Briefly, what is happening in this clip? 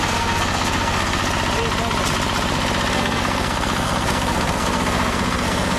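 Walk-behind power tiller's engine running steadily under load while ploughing dry soil.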